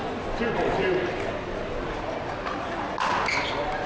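A pickleball paddle striking the ball on the serve: one sharp pop about three seconds in, followed by a softer tick, over a low murmur of crowd voices.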